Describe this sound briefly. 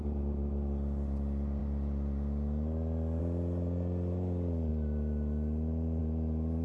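Sport motorcycle engine under way at speed. The revs hold steady.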